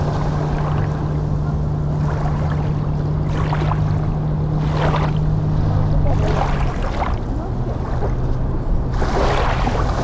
playa de ceuta, cerca de calle del veintiocho
playa beach vceuta africa spain espana waves wellen olas gente people menschen atmo
Ceuta, Spain, 16 July 2010, ~14:00